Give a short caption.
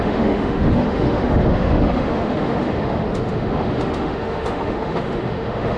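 Roller coaster train climbing its lift hill, a steady mechanical rumble from the lift and wheels.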